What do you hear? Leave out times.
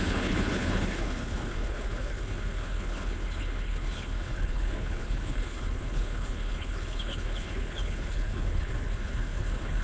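Diesel engines of crawler excavators, a Volvo EC210B long-reach and a Hitachi ZX200, running steadily as they dig.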